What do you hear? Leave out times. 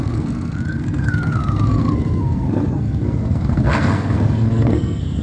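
Engines of a long procession of motorcycles running loudly as they ride past.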